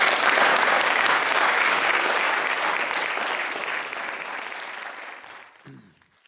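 Audience applauding, loud at first and fading away over the last couple of seconds.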